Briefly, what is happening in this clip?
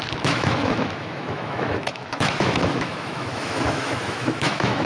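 Aerial fireworks.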